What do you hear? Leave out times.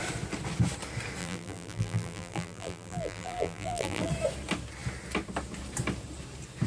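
Four-week-old Siberian husky puppies eating softened puppy chow from a metal bowl.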